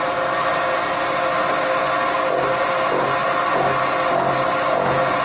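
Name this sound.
milling machine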